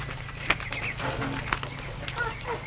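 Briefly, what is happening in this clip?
Chickens clucking, with a few sharp clicks.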